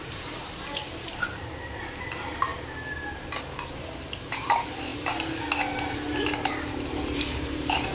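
Metal spoon scraping and clinking against the inside of a tin can while scooping corned beef out into a bowl of beaten eggs: a string of scattered clicks and scrapes.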